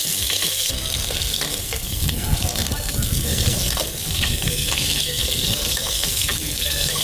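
Blackened snapper fillet frying in hot olive oil in a pan, a steady sizzle with many small crackles as the oil is spooned over it. A low rumble runs underneath from about half a second in.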